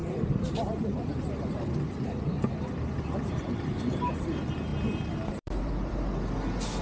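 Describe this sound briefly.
City street ambience: road traffic and people's voices in the background.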